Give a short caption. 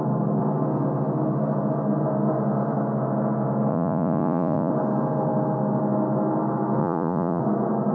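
Gong played in reverse: a steady, dense wash of many overlapping ringing tones, sustained without a break.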